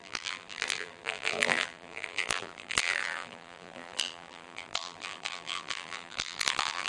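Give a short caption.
Large sturdy scissors cutting up a thin aluminium drinks can: an irregular run of sharp snips and crinkling crunches of the metal as it is cut and bent.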